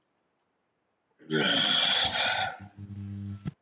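A person's breathy, voiced exhale with falling pitch about one and a half seconds in, then a low steady hum lasting under a second that ends in a sharp click.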